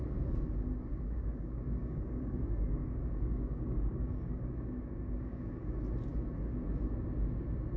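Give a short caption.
A car's engine and road noise heard from inside the cabin while driving: a steady low rumble with a faint engine hum.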